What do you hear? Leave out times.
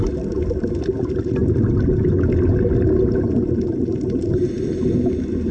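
Underwater scuba ambience.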